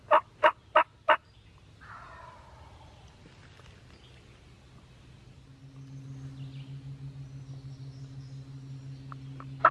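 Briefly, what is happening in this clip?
Wild turkeys calling.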